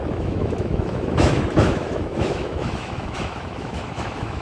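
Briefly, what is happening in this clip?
Passenger express train running across a steel truss bridge, heard from the open coach doorway: a steady rumble and rattle of the train on the bridge track, with wind on the microphone and a series of short whooshes as the truss members pass close by.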